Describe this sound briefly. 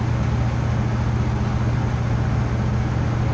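Coin-operated gas-station air compressor running with a steady low hum while a car tire is filled through the hose chuck.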